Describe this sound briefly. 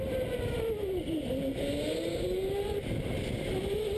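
Electric indoor go-kart's motor whining from the driver's seat, its pitch climbing slowly as the kart speeds up and dipping quickly at each corner, again and again through a lap. A steady rumble of tyres and vibration runs underneath.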